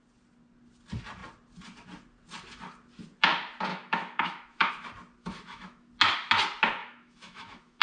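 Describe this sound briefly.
A knife chopping fresh cilantro on a cutting board.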